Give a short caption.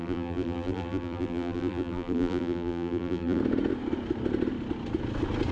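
Motorcycle engine running on a rough trail ride.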